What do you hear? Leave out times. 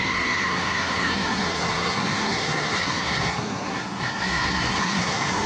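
Old crawler bulldozer's diesel engine running steadily under load as its blade pushes topsoil, with a high whine over the engine note.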